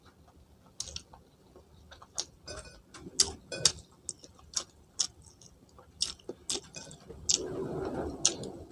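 Close-up eating sounds while eating rice by hand: a dozen or so sharp, irregular mouth clicks and smacks between chews, with a longer stretch of louder chewing near the end.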